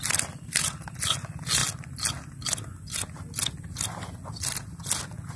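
A blade scraping and cutting a hilsa fish in quick, even strokes, about two a second.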